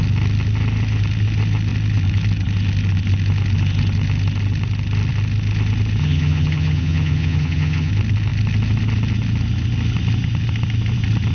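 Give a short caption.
Suzuki V-Strom 650's V-twin engine running under way, heard from the bike with rushing wind and road noise.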